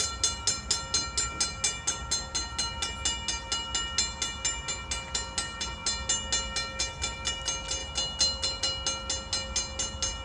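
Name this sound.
crossing bell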